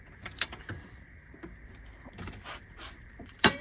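Scattered metal clicks from a torque wrench and socket working a bolt clamped in a bench vise, with one sharp click near the end that rings briefly like struck steel.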